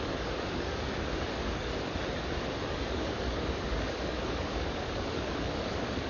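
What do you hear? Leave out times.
Water of a shallow, stony river riffle rushing steadily.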